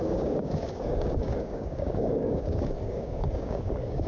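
Footsteps crunching and shuffling through dry fallen leaves on a trail, with a steady low rumble of wind and handling noise on the handheld camera's microphone.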